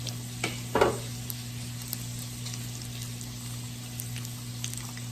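Pork belly strips and garlic cloves sizzling on a Hamilton Beach electric raclette grill: a steady frying hiss with scattered small pops and crackles. A short louder noise stands out about half a second in.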